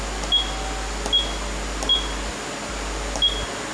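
Photocopier control panel giving a short, high beep with each key press as the subnet mask digits are entered: four beeps, unevenly spaced, over a low steady hum.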